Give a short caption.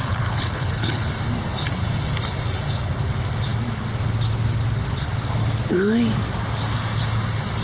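Steady chorus of insects, a continuous high-pitched trill that never breaks.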